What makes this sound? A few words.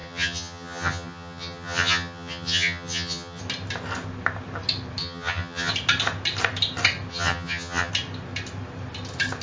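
knife chopping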